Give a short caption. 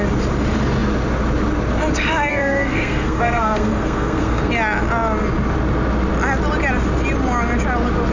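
A woman talking inside a car, over the steady low hum of the car's engine and road noise in the cabin.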